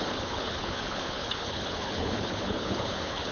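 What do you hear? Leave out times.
Heavy rain falling steadily.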